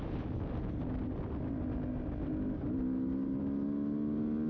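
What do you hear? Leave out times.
Motorcycle engine running at road speed, its note climbing and dropping with throttle and gear changes, under heavy wind rush on the microphone.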